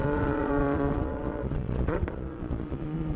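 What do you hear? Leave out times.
2012 Triumph Street Triple's 675 cc inline three-cylinder engine pulling hard around a race track, its pitch rising and falling through the corners.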